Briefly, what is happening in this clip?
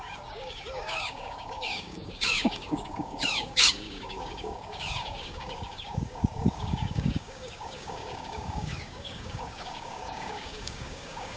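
Wild birds calling and chirping in dry bush, over a lower call that repeats steadily the whole time.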